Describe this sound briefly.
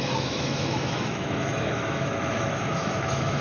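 Steady, loud rumbling din of a busy, crowded shop, with no single event standing out.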